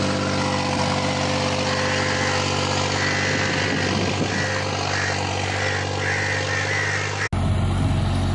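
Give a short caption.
A 65 hp New Holland 5620 tractor's diesel engine running at a steady speed while it pulls a cultivator through the soil.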